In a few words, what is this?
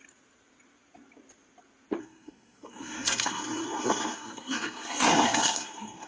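pickup truck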